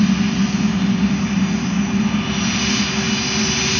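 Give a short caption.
Twin Williams FJ44 turbofans of a Cessna Citation C525 business jet running with a steady whine.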